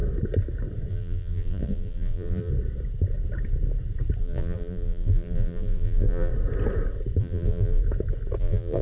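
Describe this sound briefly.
Muffled underwater rumble recorded through a diving camera's housing.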